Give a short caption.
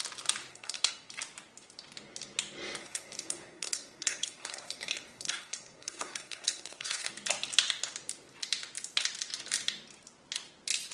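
Thin clear plastic wrapper around a small Kinder Surprise toy crinkling and rustling as it is handled and opened.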